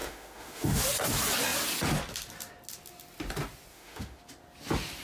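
A cardboard carton scraping and sliding over wooden planks laid on a staircase, ending in a heavy thud about two seconds in. Then a few knocks of footsteps on the boards.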